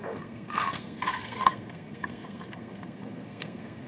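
Handheld lime squeezer pressing a lime half: two short, faint squeaky creaks, about a second in and again around one and a half seconds in, then a few small ticks.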